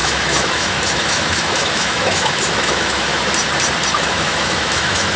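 Handheld trigger spray bottle misting the substrate in a small plastic enclosure: a quick run of short, hissy squirts, then a few more, over a steady background hiss.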